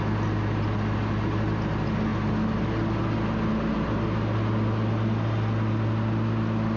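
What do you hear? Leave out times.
Skag zero-turn mower engine running steadily under load while mowing, a constant low hum.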